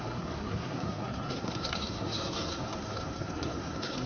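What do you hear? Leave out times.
Semi-truck's diesel engine running steadily at idle while the tipper trailer's body is raised by its hydraulic ram, with a few faint knocks and rattles.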